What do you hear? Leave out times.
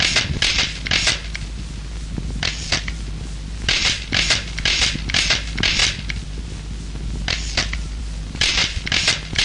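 Sharp clicks in quick bursts of several at a time, with short pauses between, over a low steady hum.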